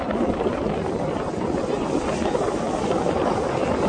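Steady rumbling roar of the Frecce Tricolori's distant Aermacchi MB-339 jet formation passing overhead, mixed with wind buffeting the microphone.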